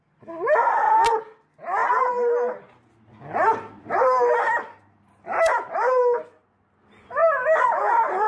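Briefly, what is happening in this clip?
Bluetick coonhound baying.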